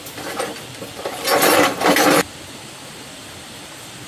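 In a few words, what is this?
hand tools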